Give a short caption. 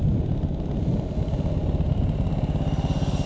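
KTM 690 SMC's single-cylinder engine running on the road.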